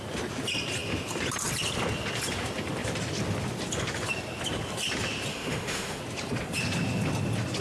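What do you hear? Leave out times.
Fencing shoes squeaking on the piste during footwork.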